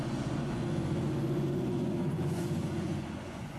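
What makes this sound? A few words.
fire engine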